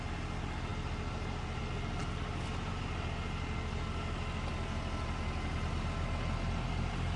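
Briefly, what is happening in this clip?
Diesel engines of a tractor and a truck running steadily.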